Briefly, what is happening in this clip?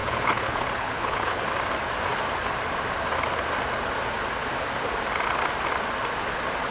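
Steady rush of flowing creek water, with a few sharp clicks here and there.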